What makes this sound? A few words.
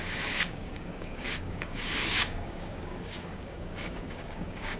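card on paper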